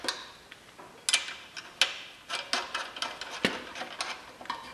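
Irregular small metallic clicks and taps, about a dozen, with one sharper knock a little past halfway. A carriage bolt is being worked by hand into a hole through a steel snowplow moldboard and its bolted-on side plate, a hole that is hard to line up.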